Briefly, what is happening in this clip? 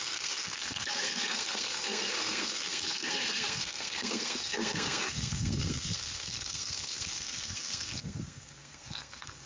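Food frying in hot oil in a pan.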